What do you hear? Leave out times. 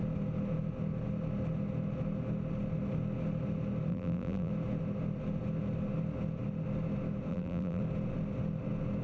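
Engine of a 35-foot Lightning powerboat running at high speed, a steady drone that holds the same pitch throughout, over the constant rush of water and wind.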